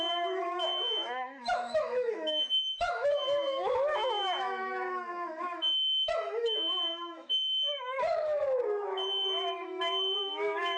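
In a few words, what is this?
dog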